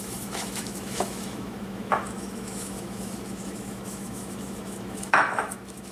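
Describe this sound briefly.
Hands rubbing dried herbs into a raw leg of goat on a ceramic platter.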